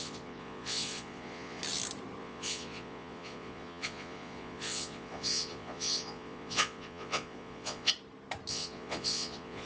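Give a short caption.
Ratcheting box wrench clicking as it works a nut on a boat outdrive housing. Scattered clicks and metal taps come first.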